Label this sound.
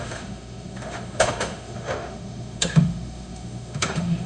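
fork and pan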